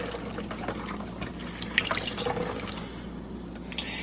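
Liquid trickling from a glass measuring cup through a metal funnel into a plastic spray bottle, with small drips, tapering off about three seconds in. A light click near the end.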